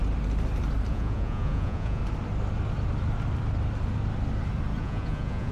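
Steady outdoor city ambience: a continuous low rumble of road traffic.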